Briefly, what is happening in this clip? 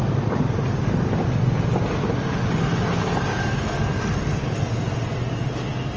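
Street traffic.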